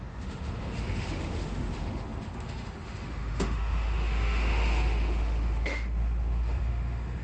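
A heavy truck drives past close by, its engine and tyre noise swelling to a peak about four and a half seconds in and easing near the end, with a sharp click about a second before the peak and another as it comes alongside.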